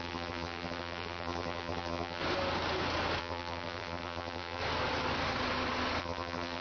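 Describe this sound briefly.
Large forklift's engine running steadily as it drives with a load on its forks.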